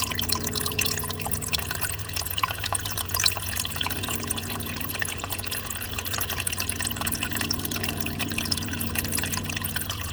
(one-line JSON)
{"title": "Genappe, Belgique - Spring", "date": "2017-04-09 14:40:00", "description": "A small spring flowing from the ground near the Ry d'Hez river.", "latitude": "50.58", "longitude": "4.49", "altitude": "128", "timezone": "Europe/Brussels"}